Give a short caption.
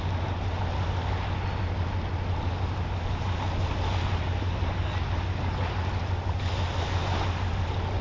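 Steady low engine drone of a large container ship and her escort tug passing close, over a constant rush of water and wind.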